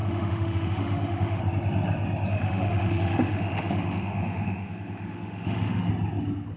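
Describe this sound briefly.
Cat 375 L hydraulic excavator's diesel engine running steadily while two bucketloads of broken rock are dumped into a steel haul-truck bed.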